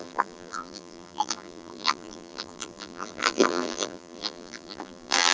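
A person chewing food with the mouth closed: quiet, irregular wet clicks and smacks. A louder rustle starts just before the end.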